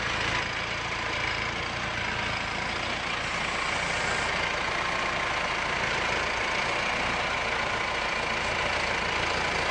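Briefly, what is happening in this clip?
Massey Ferguson 5711 tractor's four-cylinder diesel engine running steadily under load as it drives up and its front loader lifts a wrapped bale onto a trailer, with a steady whine over the engine.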